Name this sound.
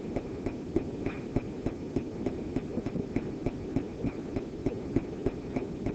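stylus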